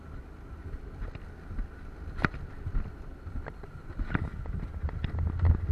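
Alpine coaster sled running fast down its steel rails: a low rumble with wind rush on the microphone, a faint steady high whine, and scattered sharp clacks and rattles, the loudest about two and a half seconds in, getting a little louder toward the end.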